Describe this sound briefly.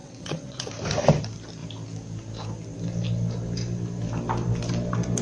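Several cats and kittens eating from a shared tray: faint, irregular clicks of chewing and biting on food.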